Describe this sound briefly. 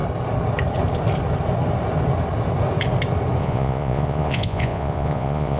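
Metal garlic press squeezing garlic cloves, with scattered sharp clicks and scrapes of the press, over a steady low rushing noise.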